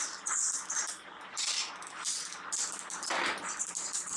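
Sesame and poppy seeds dry-roasting in an iron kadhai, the sesame seeds popping with irregular sharp crackles while a spatula stirs and scrapes them, with one louder stroke about three-quarters through. The popping is the sign that the sesame is well roasted.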